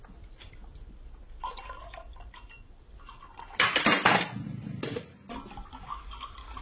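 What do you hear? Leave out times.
Homemade chain-reaction contraptions running: a string of sharp knocks, clatters and clinks as parts fall and strike one another.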